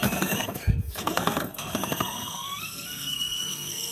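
Electric motor and plastic gearbox of a child's battery-powered ride-on toy Mercedes running as it drives on asphalt, rattling and clicking at first, then whining with a pitch that rises in the second half.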